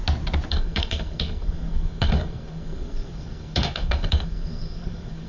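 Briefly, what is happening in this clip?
Typing on a computer keyboard: irregular keystrokes come in quick bursts with short pauses between them as words are entered.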